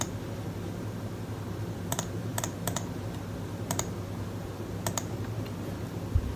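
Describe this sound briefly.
Typing on a computer keyboard.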